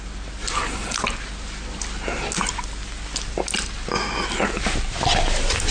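Close-miked wet mouth sounds of fingers being licked clean of milkshake: scattered tongue clicks and lip smacks at irregular intervals.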